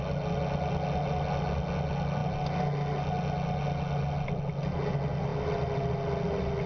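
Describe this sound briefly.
Tyres and brakes on a fast descent down a paved mountain road: a steady whine that drifts slightly in pitch, over a continuous low rumble.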